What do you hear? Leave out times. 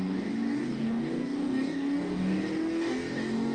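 A 2013 Yamaha R1's crossplane inline-four, which fires unevenly, makes a full-throttle pull on a motorcycle dyno.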